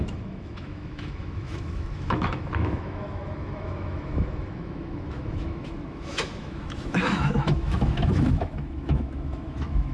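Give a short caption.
A 5-ton electric forklift at work.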